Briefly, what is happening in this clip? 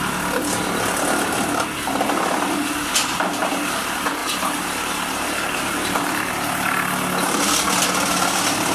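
Large wood chipper running steadily, a loud machine drone with its feed conveyor moving, and a few sharp knocks scattered through it.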